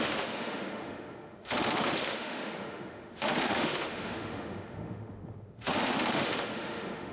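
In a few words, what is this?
machine gun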